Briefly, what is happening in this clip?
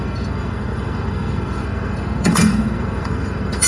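Wirtgen W 1900 cold milling machine running steadily as it mills the asphalt off the road, a constant low engine hum.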